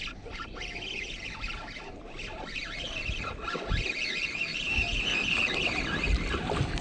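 Spinning fishing reel being cranked steadily to retrieve a lure, its sound growing stronger for a few seconds midway.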